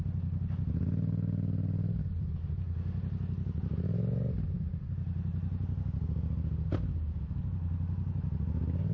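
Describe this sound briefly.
Yamaha MT-07's 689 cc parallel-twin engine running through a Mivv Delta Race full exhaust while being ridden.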